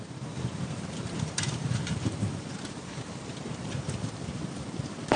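Rumbling outdoor noise with a few scattered crackles, then a loud burst of noise about half a second long near the end that cuts off suddenly.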